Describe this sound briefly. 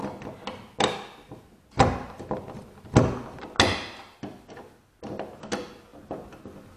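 A multi-bit Phillips screwdriver is turning out a light switch's long, fully threaded mounting screws from a metal electrical box. It makes irregular metallic clicks and scrapes, with short pauses as the grip is reset.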